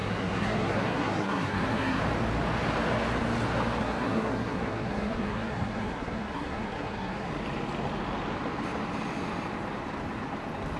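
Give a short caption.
Fire engines running steadily while pumping, their low engine hum under an even hiss of hose streams spraying water.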